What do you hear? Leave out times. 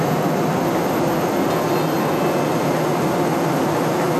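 Steady roar of jet aircraft in flight, a loud, even rush that does not change.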